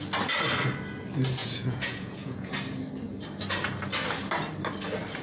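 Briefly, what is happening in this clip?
Metal cutlery and china plates clinking and clattering as dishes are handled and food is served at a table, in scattered sharp clinks.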